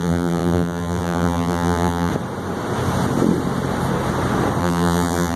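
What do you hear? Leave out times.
Fishing boat underway: its engine hums steadily beneath the rushing of water churned up along the hull and in the wake, with wind on the microphone.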